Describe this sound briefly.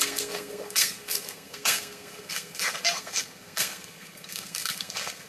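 Machete chopping at branches: four sharp, irregularly spaced strikes and several lighter knocks.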